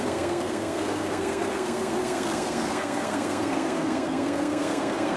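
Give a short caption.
Pack of dirt-track Pro Truck race trucks running at racing speed, several engines at once, loud and steady, their pitches wavering as they rise and fall through the laps.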